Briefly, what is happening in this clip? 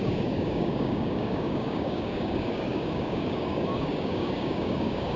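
Ocean surf rolling in and washing up the beach, with wind on the microphone.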